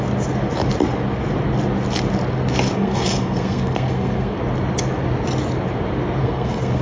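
Fork and knife cutting through the crisp puff-pastry layers of a Napoleon cake: scattered short crackles and crunches, with one sharp click about half a second in. A steady low hum runs underneath.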